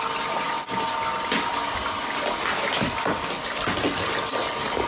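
Hot spring water running steadily into an open-air bath, with scattered drips and small splashes as the wet bath covers are lifted off the water.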